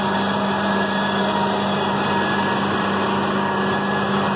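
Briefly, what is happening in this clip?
John Deere tractor engine running steadily at working speed, driving a New Holland 1412 disc mower-conditioner as it cuts standing hay. A steady hum sits under the engine the whole time.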